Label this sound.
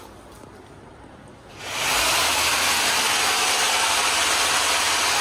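power tool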